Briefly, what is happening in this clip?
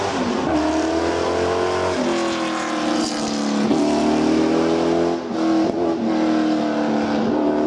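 Lotus Esprit rally car's engine accelerating hard up a hill climb, its pitch climbing in each gear and dropping back at each of several gear changes.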